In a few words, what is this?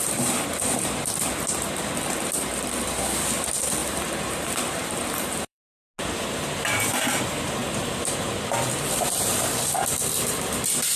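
slate pencil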